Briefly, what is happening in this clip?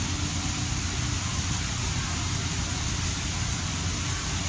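Steady outdoor noise: a flickering low rumble under a constant hiss.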